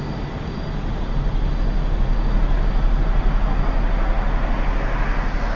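A low, steady rumble with a hiss over it. It swells about half a second in and holds loud.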